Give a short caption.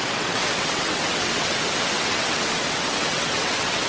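Steady, even hiss of recording noise with no other sound, as on the soundtrack of a silent home-movie transfer.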